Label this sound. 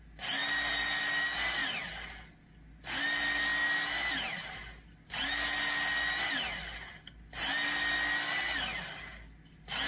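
knife sharpener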